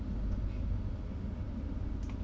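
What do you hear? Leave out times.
Inside a Trenord TAF electric multiple unit running along the line: steady low rumble of the wheels on the rails, with a few faint clicks.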